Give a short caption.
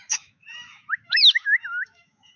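Rose-ringed parakeets calling.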